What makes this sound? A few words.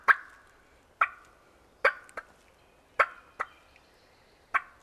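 turkey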